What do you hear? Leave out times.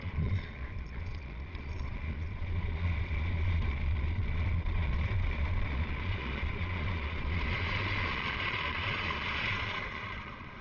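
Wind buffeting the microphone of a camera carried by a paraglider in flight.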